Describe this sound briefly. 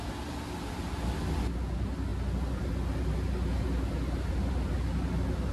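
Passenger ferry under way: a steady low engine drone with water rushing along the hull.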